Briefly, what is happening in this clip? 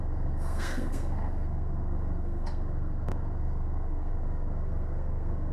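Steady low rumble of a bus heard from inside the passenger saloon as it drives.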